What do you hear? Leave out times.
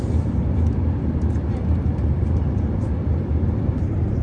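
Steady cabin noise inside a Boeing 787-8 in cruise flight: a constant low rumble of airflow and engines.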